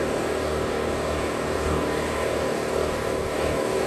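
A small engine running steadily at a constant speed, with an even multi-toned hum and no change in pitch.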